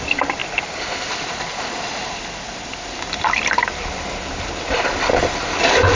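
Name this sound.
water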